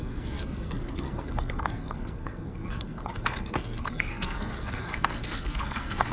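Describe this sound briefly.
Baby macaque biting into and chewing a fresh strawberry, with many small wet clicks and smacks at an uneven pace, over a steady low rumble.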